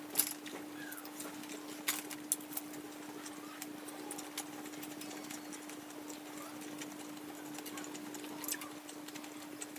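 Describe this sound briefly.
Close-up mouth sounds of a person eating roast chicken with its skin: chewing with scattered wet clicks and lip smacks, a few of them louder, over a faint steady hum.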